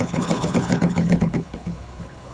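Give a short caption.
Liquid glugging out of an upturned plastic jug into a car's coolant expansion tank.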